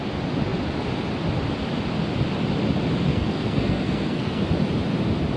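Steady, loud rushing noise of wind buffeting the microphone over churning sea water, heard from the deck of a moving ferry.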